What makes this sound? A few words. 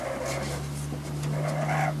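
raccoon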